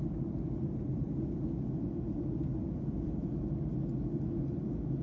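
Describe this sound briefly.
Steady low rumble inside the passenger cabin of a Boeing 737-800 in flight: the CFM56 turbofan engines and the airflow over the fuselage, even and unchanging.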